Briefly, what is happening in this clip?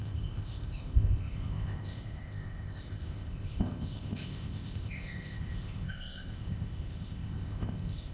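Outdoor ambience: a steady low hum.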